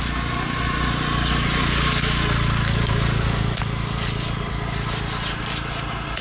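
A motor vehicle passing, its rumble swelling to a peak about two and a half seconds in and then fading. Two sharp knocks, about two and a half seconds apart, in the second half.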